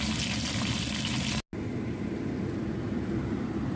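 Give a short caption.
Fish fillets frying in hot oil in a nonstick pan: a steady sizzle with fine crackles.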